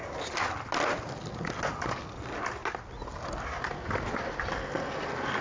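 Skateboard rolling on a concrete sidewalk, with two loud clacks from the board about a second in and lighter clicks as the wheels cross the slab joints.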